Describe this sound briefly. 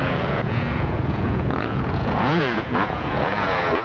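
Several enduro dirt bike engines revving hard as the bikes climb a muddy slope, their pitches rising and falling over one another.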